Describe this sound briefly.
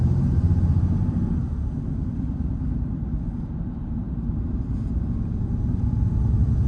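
Volvo B11RT coach's 11-litre six-cylinder diesel engine and road noise, heard from inside the passenger cabin while underway.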